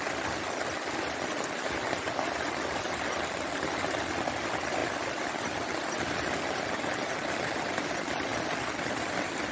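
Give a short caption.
Steady rain falling on wet ground and standing water, an even hiss.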